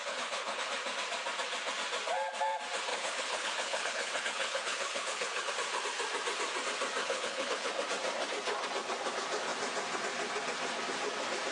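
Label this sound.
steam train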